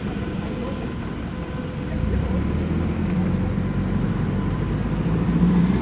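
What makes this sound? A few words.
fire truck siren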